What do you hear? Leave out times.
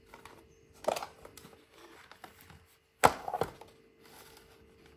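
Scattered knocks, clicks and rustling of things being handled, with two longer stretches of rustling.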